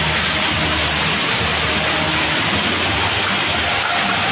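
Steady hiss with a low hum underneath: the background noise of a large, nearly empty mall hall, with a faint short blip about four seconds in.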